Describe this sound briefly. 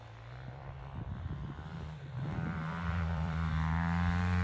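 KTM 450 SX sport quad's single-cylinder four-stroke engine revving as it is ridden hard through snow.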